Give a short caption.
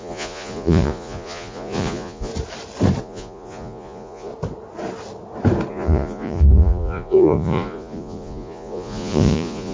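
A rowboat hull being handled and carried: scattered knocks and footsteps.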